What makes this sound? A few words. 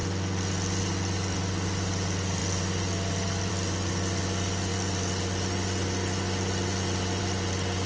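excavator engine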